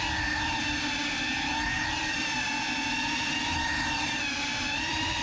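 GEPRC CineLog35 ducted cinewhoop's four brushless motors and propellers whining steadily at cruising throttle, the pitch wavering slightly up and down with small throttle changes, heard through the onboard GoPro with a rough rumble of prop wash underneath.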